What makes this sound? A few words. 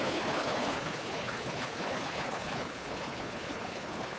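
creek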